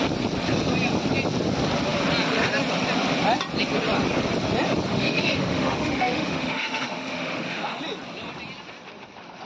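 Prawns frying on a large flat iron griddle: a loud, steady sizzle as they are stirred with a metal spatula, with voices in the background, fading near the end.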